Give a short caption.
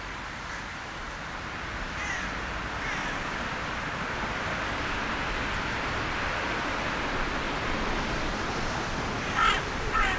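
Hooded crow cawing.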